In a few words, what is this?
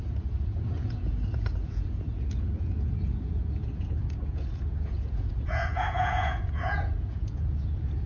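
rooster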